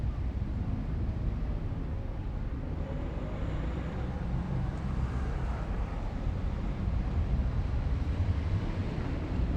Berlin: Vermessungspunkt Friedelstraße / Maybachufer - Klangvermessung Kreuzkölln ::: 09.12.2010 ::: 16:12
Berlin, Germany, 9 December 2010